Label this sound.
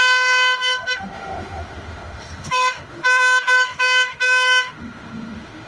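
vehicle horn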